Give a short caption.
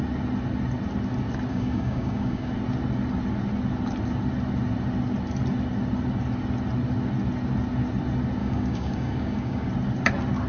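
A pot of soup being stirred with a plastic ladle, with a few light knocks against the pot, over a steady low hum.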